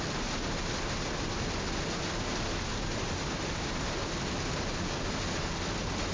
Reading, UK - mill race ...
mill race ... the old mill ... dpa 4060s clipped to bag to zoom h5 ... on the walkway above the sluices ...
England, United Kingdom, 5 November